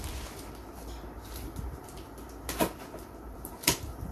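Packing tape on a large cardboard box being cut open, with cardboard rustling and scraping, and two sharp cracks about three seconds in and a second later.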